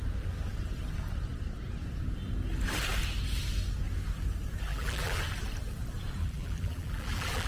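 Wind buffeting the microphone as a steady low rumble, with small waves washing up on the shore three times, each a short hiss.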